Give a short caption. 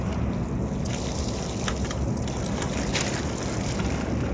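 Steady low wind rumble on the microphone, with scattered light clicks and taps as blue crabs are shaken out of a plastic bucket into a wire crab cage.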